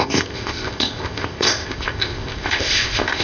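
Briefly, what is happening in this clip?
Close-miked eating sounds: irregular wet chewing and slurping noises with a few sharp clicks.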